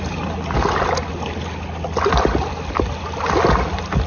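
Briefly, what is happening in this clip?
Small waves lapping at a rocky lakeshore, a soft steady wash with scattered sharp clicks and knocks throughout.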